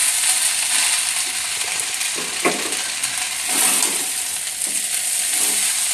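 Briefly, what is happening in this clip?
Noodles sizzling steadily in a metal pan.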